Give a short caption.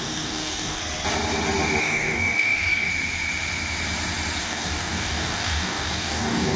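Stepper-converted X2 mini mill machining aluminium: the spindle and end mill cutting with a steady, loud noise, and low pitched tones from the feed motion coming and going.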